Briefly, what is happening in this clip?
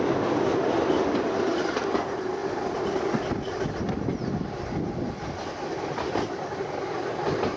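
Seaton Tramway tram running along its track, heard from the upper deck.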